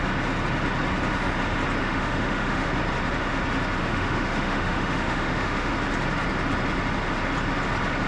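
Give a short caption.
Steady rumble and hiss of a car heard from inside the cabin, unchanging throughout.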